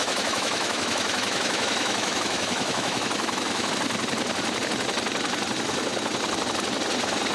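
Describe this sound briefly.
CH-47 Chinook tandem-rotor helicopter running on the ground with both rotors turning: a steady, dense rotor and engine noise with a thin high turbine whine over it.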